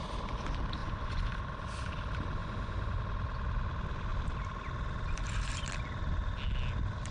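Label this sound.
background noise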